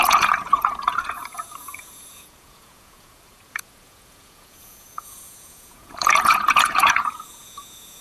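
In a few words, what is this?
scuba bubbles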